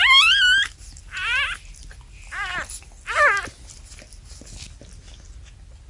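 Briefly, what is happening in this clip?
Newborn corgi puppies squealing.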